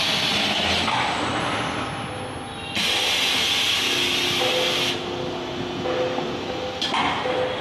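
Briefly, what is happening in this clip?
Plastic spin welding machine running a weld cycle on a plastic toy wheel.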